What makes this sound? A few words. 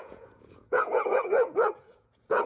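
dog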